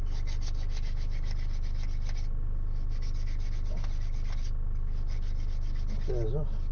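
Small hand file rasping across the edge of a freshly cut brass key in four runs of rapid strokes, deburring the cut. A steady low hum runs underneath.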